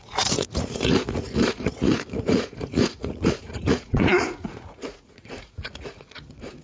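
Mouthful of Koikeya Pride Potato potato chips crunched and chewed close to a furry microphone. The crunches come about twice a second, the loudest about four seconds in, then turn into quieter chewing near the end.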